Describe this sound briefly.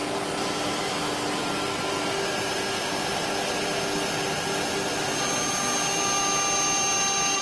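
CNC wood lathe with built-in dust extraction running: a steady motor hum under the whoosh of the extraction fan.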